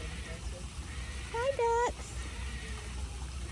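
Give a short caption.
Outdoor ambience with a steady low rumble, broken by a few short pitched calls.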